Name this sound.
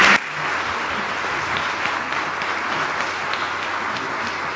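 applause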